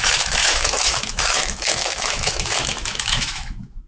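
Trading card packs and cards being handled: a dense run of crinkling and quick clicks for about four seconds, thinning out near the end.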